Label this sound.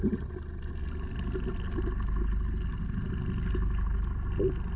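boat engine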